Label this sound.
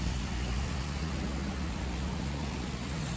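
road traffic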